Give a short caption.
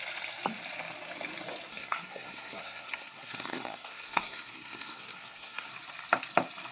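Stone pestle (nora) rolled and rubbed over a shil grinding slab, grinding fresh aromatics into a wet paste: a steady rasping scrape with repeated clicks of stone on stone.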